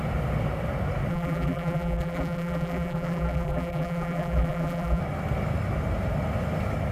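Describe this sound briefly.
2001 Hummer H1's 6.5-litre V8 turbo diesel running steadily at highway cruising speed, about 2,000 rpm, heard inside the cab together with road and tyre noise.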